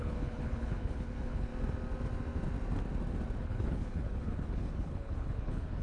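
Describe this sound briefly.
Yamaha Ténéré 700 adventure motorcycle cruising on an open road at about 60 km/h: heavy wind buffeting on the helmet-mounted microphone over the engine's even drone, its pitch rising slightly as the bike picks up speed.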